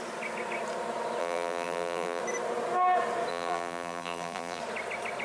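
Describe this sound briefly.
Distant diesel freight locomotive drawing closer, its engine drone growing slowly louder.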